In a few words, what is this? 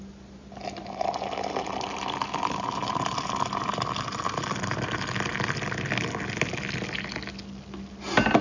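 coffee pouring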